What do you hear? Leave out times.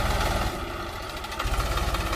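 HMT 3522 tractor's three-cylinder diesel engine running as the tractor drives over loose earth, the sound breaking off abruptly a few times.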